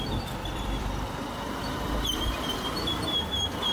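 Motorcycle on the move: a steady low engine and road rumble, with a run of short high-pitched chirps over it.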